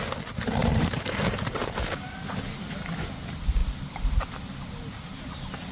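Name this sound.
rustling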